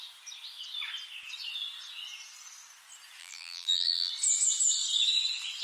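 Songbirds chirping and singing, busier and louder for a couple of seconds from about four seconds in.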